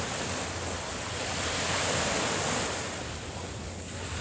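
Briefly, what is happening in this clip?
Small sea waves breaking and washing up onto a sandy shore.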